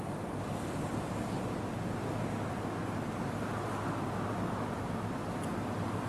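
Steady low rumble of passing road traffic, with no break and no distinct event standing out.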